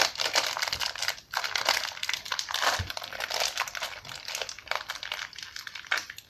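Small plastic Haribo candy sachet crinkling steadily as it is pulled and twisted by hand and bitten at, in a struggle to tear it open; the wrapper does not give.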